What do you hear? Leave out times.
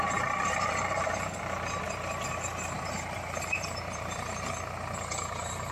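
Eicher 485 tractor's diesel engine running under load, pulling a rotavator that churns through the soil.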